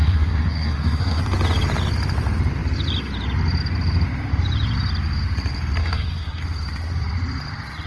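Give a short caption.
Outdoor ambience: a fluctuating low rumble of wind buffeting the microphone.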